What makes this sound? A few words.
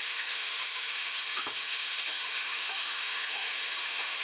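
frying meat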